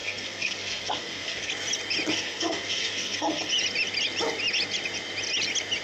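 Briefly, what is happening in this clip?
A brood of chicks peeping constantly in a dense stream of short high chirps.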